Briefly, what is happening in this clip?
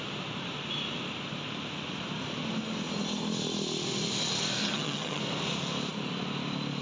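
Road traffic heard from a moving vehicle among motorcycles: steady engine, tyre and wind noise.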